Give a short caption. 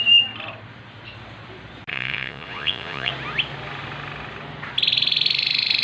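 Waterslager canary singing.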